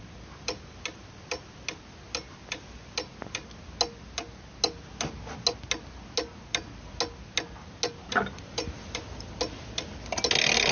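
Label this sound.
cuckoo clock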